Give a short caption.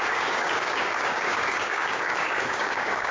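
Audience applauding steadily.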